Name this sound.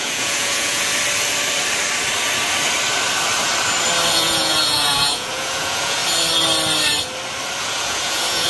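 angle grinder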